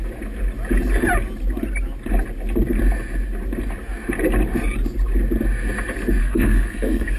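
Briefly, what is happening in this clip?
Boat moving through choppy river water: a gusty low rumble of wind on the camera's microphone, with irregular splashes of water against the hull.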